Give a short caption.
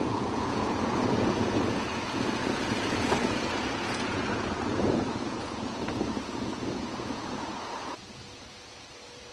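Road vehicle noise.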